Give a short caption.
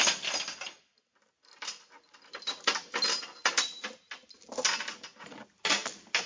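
Ratchet chain binder being cranked to tension the tie-down chain over a log.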